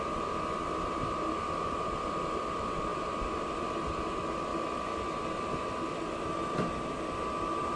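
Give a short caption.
Diesel air heater running: a steady blower-fan whine over a hiss.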